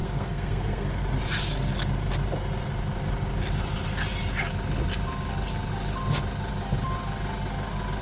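Steady low mechanical hum with a few faint clicks. A simple tune of short, steady high notes begins about four and a half seconds in.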